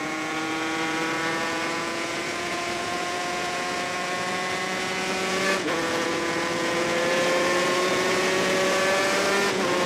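Honda RS125 single-cylinder two-stroke racing engine heard from on board, pulling hard with its pitch climbing steadily. It shifts up a gear about halfway through and again near the end, each time with a brief break and a slight drop in pitch.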